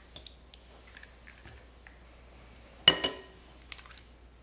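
An egg cracked against the rim of a glass mixing bowl: one sharp knock about three seconds in, the glass briefly ringing. Small crackles of eggshell being pulled apart come before and after it.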